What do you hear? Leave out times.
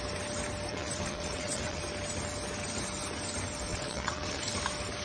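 Wine-bottle capsule making machine running.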